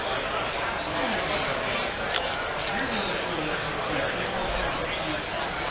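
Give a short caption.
Steady chatter of many voices in a large hall, with light clicks and rustles of trading cards being handled and stacked.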